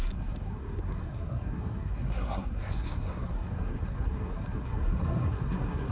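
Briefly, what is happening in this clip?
Turbocharged BMW M50 straight-six running at low revs in a high gear, heard inside the car's cabin as a steady drone with road noise.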